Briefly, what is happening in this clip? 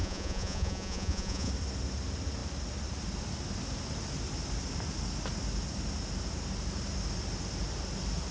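Steady outdoor background noise: a low rumble with an even high hiss above it, and a few faint ticks.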